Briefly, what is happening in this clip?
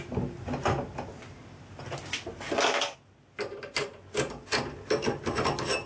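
A small metalworking lathe drilling into an aluminium casting clamped to its cross-slide: a steady motor hum under a harsh cutting noise.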